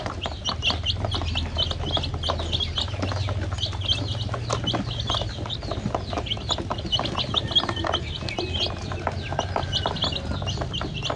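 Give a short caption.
A group of baby chicks peeping continuously in short, high cheeps, with many small clicks of their beaks pecking feed against a plastic tub.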